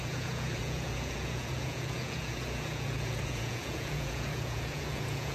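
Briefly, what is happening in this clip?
Axial RYFT RC rock crawler's electric motor and gear drivetrain humming steadily at low speed as it crawls over rocks, its pitch shifting slightly with the throttle, over a steady rushing hiss.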